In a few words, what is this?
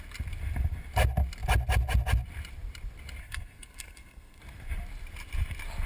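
airsoft gun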